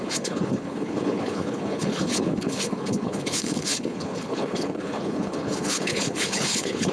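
Boat engine running steadily under way, with several short bursts of hiss over it.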